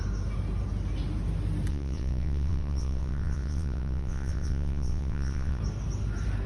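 Small birds chirping: a quick run of short, high, falling notes, about two or three a second, from about halfway through, over a steady low background rumble.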